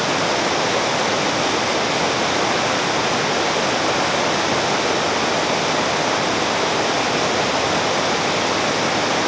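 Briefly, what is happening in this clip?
Two small waterfalls spilling over rocks into a stream, a steady, even rush of water that does not change.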